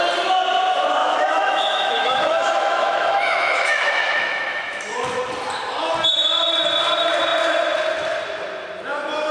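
Basketball game sounds in an echoing sports hall: a basketball bouncing on the court floor now and then, under overlapping voices of players and spectators.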